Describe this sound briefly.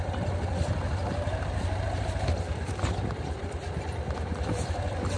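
Yamaha XG250 Tricker's air-cooled single-cylinder engine running as the bike rides a rough dirt forest trail, its revs rising and falling, with knocks and rattles from the bike over bumps.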